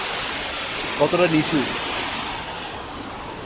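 A rushing hiss, strongest in the upper range, that holds for about three seconds and then fades, with a short spoken word about a second in.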